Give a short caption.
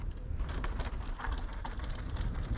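Mountain bike descending a bike-park dirt trail: tyres rolling and crunching over the ground, with repeated knocks and rattles from the bike over bumps, and wind rushing on the microphone.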